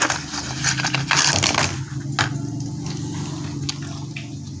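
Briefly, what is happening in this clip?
Cardboard tablet carton being handled and opened and plastic blister strips drawn out of it.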